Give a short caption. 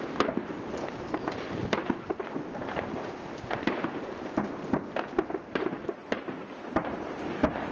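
Many fireworks going off at once in the distance: a continuous rumble of booms and crackling bangs.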